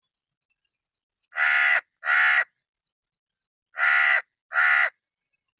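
Crow cawing: four harsh caws of about half a second each, given in two pairs about two seconds apart.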